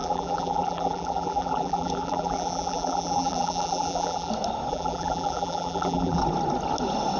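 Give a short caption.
Underwater ambience heard through a camera housing: a steady, muffled rush of strong current.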